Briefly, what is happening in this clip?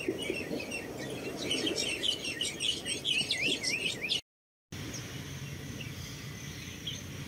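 Many small birds chirping in quick, overlapping calls.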